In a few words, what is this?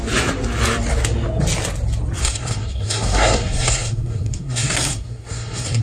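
plastic bag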